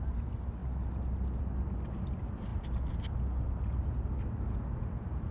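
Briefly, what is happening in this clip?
Wind buffeting an action-camera microphone: a steady low rumble.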